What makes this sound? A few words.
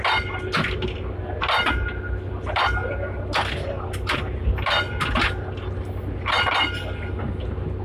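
tram bell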